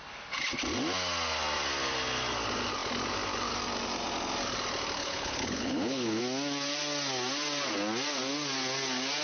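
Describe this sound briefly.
Dirt bike engine revving hard under load on a steep muddy climb.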